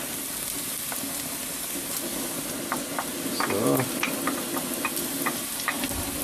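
Onion, garlic and ginger sizzling in a hot wok with fried pork pieces, a steady frying hiss, with scattered clicks of a wooden spatula scraping and tapping.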